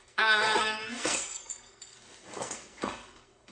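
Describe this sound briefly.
Metal kitchen utensils clattering and clinking in irregular knocks as someone rummages through them for a can opener.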